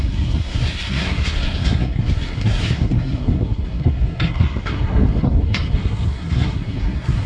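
Wind buffeting the microphone in a steady low rumble, over the crackle of plastic bags being shaken out as pineapple chunks are tipped into stainless steel pots.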